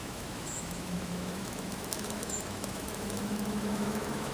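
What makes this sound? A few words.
fire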